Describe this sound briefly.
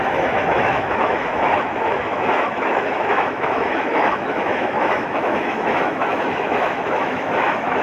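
Freight train of tank wagons rolling past close by, a steady rumble with repeated clacks of the wheels over rail joints.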